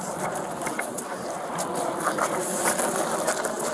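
Steady outdoor noise with faint rustling and a few light knocks: the handling noise of a body-worn camera as its wearer moves while hauling on a rope.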